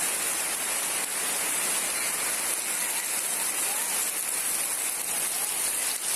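Steady rain falling, pattering on the canvas and plastic tarpaulin roofs overhead.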